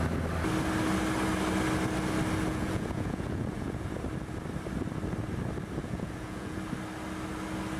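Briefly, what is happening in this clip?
Cessna 172 floatplane's piston engine and propeller running steadily in cruise, heard from inside the cabin.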